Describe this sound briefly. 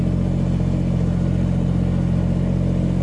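Diesel engine of a Kubota compact tractor running steadily under working throttle while driving and carrying a load on its front loader, heard from the operator's seat.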